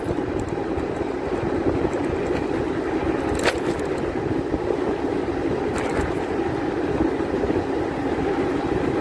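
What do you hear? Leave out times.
Steady engine and road noise of a vehicle driving along, with a few faint clicks.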